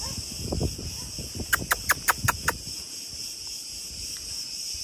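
A steady, high-pitched chorus of insects buzzing in the summer heat. About two seconds in, a quick run of about six sharp clicking calls.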